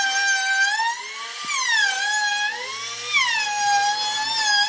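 Compact trim router running at high speed as it routs a circular groove in a pine board on a circle-cutting jig. Its high whine sags in pitch as the bit takes load in the cut and climbs back as it frees, several times over.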